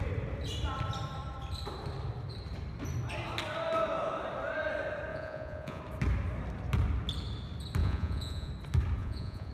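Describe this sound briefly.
Basketball game on a hardwood gym floor: the ball bouncing and thudding again and again, short high sneaker squeaks, and players calling out to each other, all echoing in a large gym.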